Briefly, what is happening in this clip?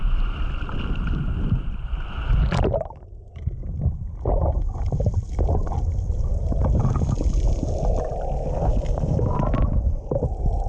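Wind and lapping water at the surface.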